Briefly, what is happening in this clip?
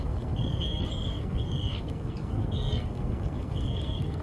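Wadden Sea shore ambience.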